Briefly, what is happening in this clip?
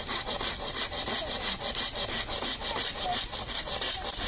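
Hand saw cutting firewood in quick, even back-and-forth strokes.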